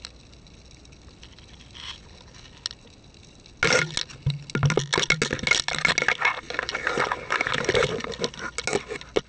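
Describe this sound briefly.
Dense, irregular clicking, cracking and scraping, picked up through an underwater camera's housing as a blue swimmer crab clambers over the camera and works at the bait with its claws.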